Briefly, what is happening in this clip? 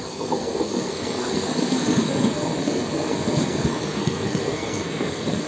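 Passenger train running past close by, with a steady rumble and clatter of wheels and coaches.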